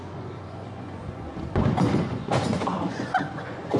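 Bowling balls released together and thudding onto the lane: two heavy thuds a little under two seconds in, close together, followed by more irregular knocks as the balls roll off.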